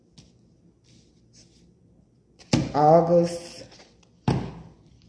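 A single sharp tap about four and a half seconds in, with a few faint clicks before it; a voice says one word in the middle.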